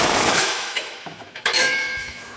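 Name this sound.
impact wrench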